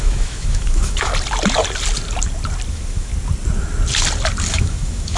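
Hooked bass splashing and thrashing at the water's surface beside the kayak as it is played in, in short bursts of splashing, over a steady low rumble.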